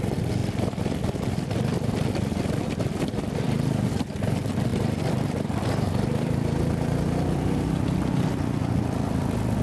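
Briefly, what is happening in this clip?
Go-kart's Tecumseh HM100 10 hp single-cylinder four-stroke engine running under load through a homemade pipe muffler.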